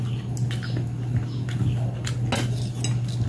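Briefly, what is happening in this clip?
Eating by hand from a plate: irregular clicks and clinks of fingers, plate and a metal cup, with chewing, over a steady low hum.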